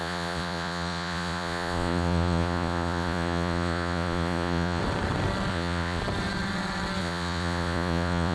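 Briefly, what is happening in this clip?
Camera drone's motors and propellers whining steadily, heard close up from the drone itself, the pitch wavering up and down a few times as the motors speed up and slow while it manoeuvres.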